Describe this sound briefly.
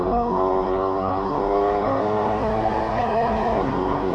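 McLaren 12C's twin-turbo V8 through a Milltek exhaust at full throttle.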